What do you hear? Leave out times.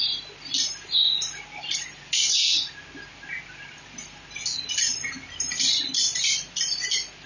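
Pumpkin and other vegetables being sliced by hand on a bonti, an upright curved floor blade.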